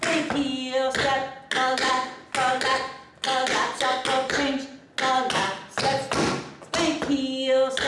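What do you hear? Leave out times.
Metal taps on tap shoes striking a hard floor, dancing the buffalo time step in a steady repeating rhythm of quick clusters of strikes. Each strike is a sharp click with a short metallic ring.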